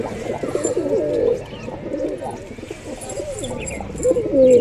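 Domestic pigeons cooing, several overlapping low, gliding coos, heaviest at the start and again near the end.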